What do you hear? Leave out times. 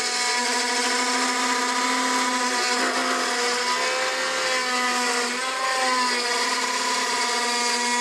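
Bravo Prodegy 3030 CNC router's spindle running with its bit cutting a deep profile groove through a wooden board: a loud, steady whine whose pitch wavers slightly as the bit works through the wood.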